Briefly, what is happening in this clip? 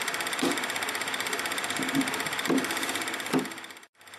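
Fast, even mechanical rattle of a simulated 8mm film projector, with about six sharp knocks at uneven intervals.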